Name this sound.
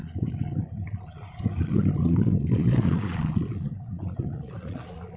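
water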